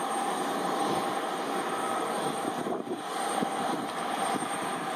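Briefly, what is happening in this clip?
Embraer ERJ175 regional jet's GE CF34-8E turbofan engines running during pushback.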